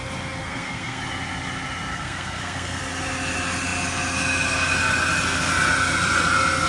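A 1989 Amada HA-500 automatic horizontal band saw running, with a steady low hum. A whine rises in level from about halfway through and slides slowly down in pitch toward the end.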